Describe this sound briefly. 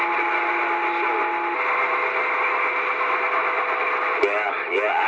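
Two-way radio receiver hissing with static and steady whistling carrier tones.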